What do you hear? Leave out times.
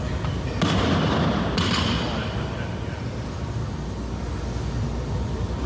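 Loaded barbell with bumper plates coming down onto wooden plyo boxes after a snatch.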